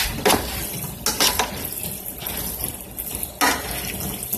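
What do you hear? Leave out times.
A spatula stirring and tossing vegetables and noodles in a stainless-steel sauté pan, knocking and scraping on the pan with about six sharp clacks at irregular intervals.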